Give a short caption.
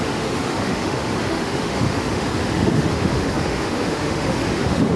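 Fast-flowing, churning river water rushing steadily, mixed with wind on the microphone.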